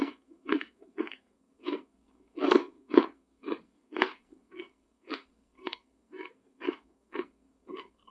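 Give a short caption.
A person chewing crunchy meat granola, made of dehydrated beef with coconut flakes and macadamia nuts.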